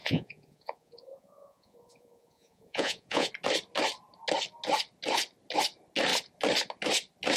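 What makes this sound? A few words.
paintbrush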